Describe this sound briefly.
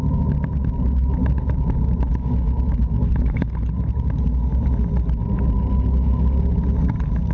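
Can-Am Outlander 650 ATV's V-twin engine running while the quad is ridden, its pitch rising and falling with the throttle over a heavy low rumble.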